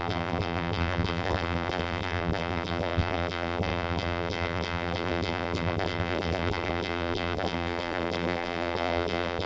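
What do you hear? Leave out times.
Freight cars of a Norfolk Southern train, gondolas and boxcars, rolling past: a steady rail rumble with the wheels clicking and clacking continually over the rail joints.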